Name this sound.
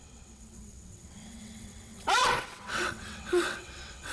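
person breathing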